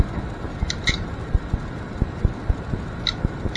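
Handling noise of wire and small metal crimp terminals being worked by hand on a tabletop: a scatter of soft taps and knocks, with a few sharp little clicks, the last ones as a hand crimping tool is brought to the terminal.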